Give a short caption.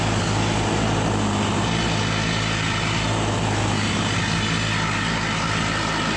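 Loud, steady machinery noise with a constant hum.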